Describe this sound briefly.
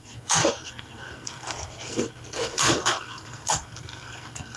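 Two Beyblade Burst spinning tops clashing against each other and the plastic stadium: irregular sharp clicks and knocks.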